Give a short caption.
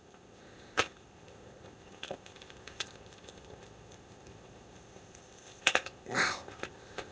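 Screwdriver prying and scraping at hot glue around a fuse holder inside a plastic battery port housing: irregular sharp clicks and scrapes.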